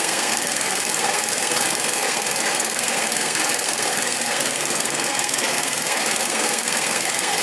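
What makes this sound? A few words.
lawn mower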